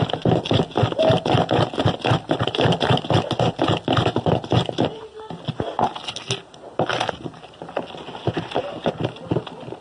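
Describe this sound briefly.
Silicone spatula stirring thick cake batter by hand in a bowl.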